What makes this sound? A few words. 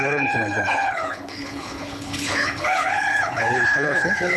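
chicken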